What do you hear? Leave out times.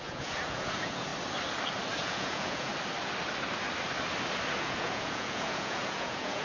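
Steady rushing spray from a flyboard's water jets as the rider hovers above the sea.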